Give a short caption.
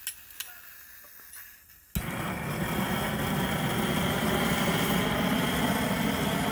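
Propane pilot torch on a homemade flamethrower wand: a few light clicks.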